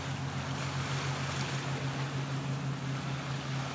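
A steady low hum under an even rushing noise, typical of wind on the camera microphone outdoors.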